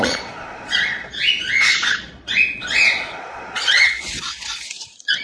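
Cockatiel chicks giving short, high begging calls, about six of them spaced through a few seconds, as they are hand-fed formula by syringe and tube.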